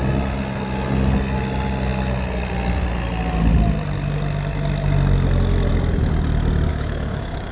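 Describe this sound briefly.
Kubota farm tractor's diesel engine running hard under load as it churns through deep paddy mud, its pitch rising and falling.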